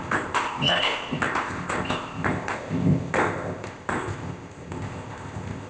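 Table tennis rally: the ball clicking off the paddles and the table about three times a second, stopping about three and a half seconds in. Two short high squeaks sound during the rally.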